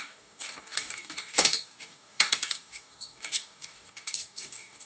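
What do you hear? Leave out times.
Small irregular clicks, taps and light clatter of plastic and metal parts being handled: ribbon cables and plugs pulled from their sockets and the camcorder's connector panel worked loose from its metal chassis.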